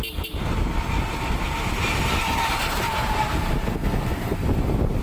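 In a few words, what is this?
vehicle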